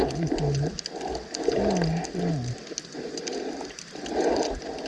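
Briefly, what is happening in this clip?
Underwater ambience picked up by a camera in its waterproof housing.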